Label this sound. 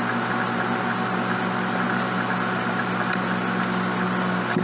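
computer mouse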